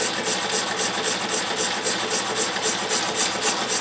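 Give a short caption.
Metal lathe turning a cast iron bar held in a steady rest, the tool taking a cleanup pass along the outside diameter. A steady motor hum under a fast, even pulsing from the spinning work.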